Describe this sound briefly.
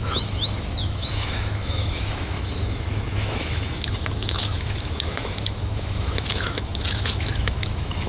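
Rustling and snapping of blackberry brambles and leaves as berries are picked by hand.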